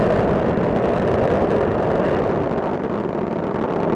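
Space Shuttle Discovery's solid rocket boosters and main engines during ascent: a steady, dense rumble of rocket exhaust that dips a little about three seconds in.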